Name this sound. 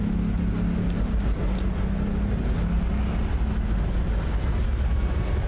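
engine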